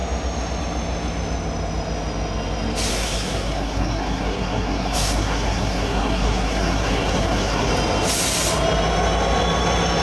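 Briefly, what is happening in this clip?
Freight train led by two EMD GP60 locomotives with two-stroke V16 diesels, approaching on curved track: the engines rumble, growing louder, under a steady high wheel squeal that wavers in pitch.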